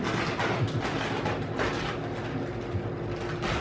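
Crinkling and rustling as a diaper and baby-wipes packaging are handled, in a quick run of short crackles.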